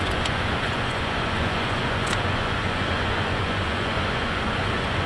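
Steady rushing noise with a faint steady high tone, and a few faint clicks in the first couple of seconds.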